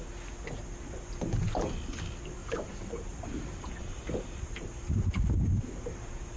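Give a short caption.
Water lapping against a small aluminum boat's hull.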